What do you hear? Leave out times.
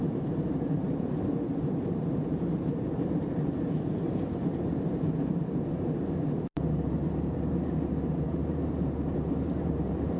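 Steady cabin noise of an Airbus A321-200 in cruise: a dense, even rumble of engines and airflow heard from a window seat, with a low steady hum.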